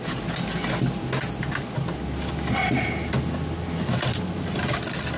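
Irregular light clicks and taps of circuit board and plastic as a Dell Inspiron 5720's motherboard is worked loose and lifted from its plastic base, with a sharper click about three-quarters of the way through.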